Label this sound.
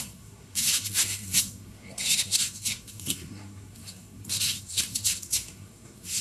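knife cutting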